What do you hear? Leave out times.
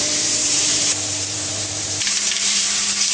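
Meat sizzling on a hot grill grate: burger patties and a caul-fat-wrapped stuffed cut of meat spitting and hissing over the heat.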